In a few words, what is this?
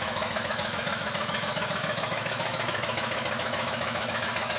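motorcycle engine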